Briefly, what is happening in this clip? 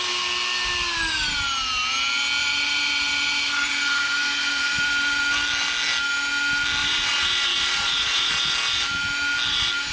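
Dremel rotary tool with a small grinding wheel, its motor whining steadily as it grinds down the blower's intake.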